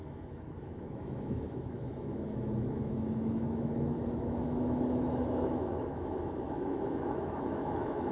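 Kenworth T680 semi truck's diesel engine pulling a refrigerated trailer, a steady low rumble that grows a little louder about two and a half seconds in, its engine note climbing slightly for a few seconds as it pulls away.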